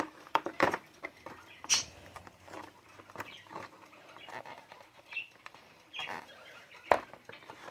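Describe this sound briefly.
Fingers pressing and a fingernail scratching at the perforated cardboard backing of a battery blister pack, with irregular crackles, scrapes and taps of the card and plastic as it is worked open.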